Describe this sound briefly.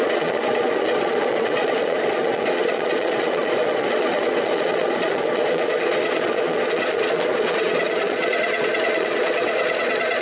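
Baratza Encore ESP electric conical burr coffee grinder running steadily as it grinds whole coffee beans.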